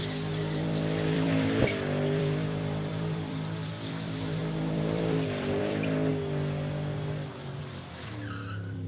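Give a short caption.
Ford Mustang GT's V8 revving hard, its pitch rising and falling, while the rear tyres spin and squeal through drifting donuts.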